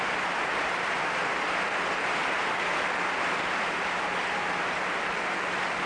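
Concert audience applauding steadily, a dense even clapping that neither builds nor fades.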